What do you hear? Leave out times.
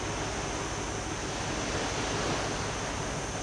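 Sea waves washing against a rocky breakwater.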